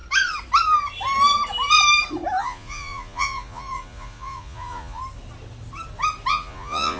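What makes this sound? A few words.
puppy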